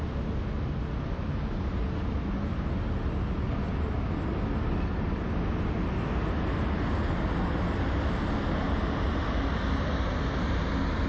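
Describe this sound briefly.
ET42 electric locomotive hauling a heavy loaded freight train close by, a loud steady rumble of motors and wheels on rail.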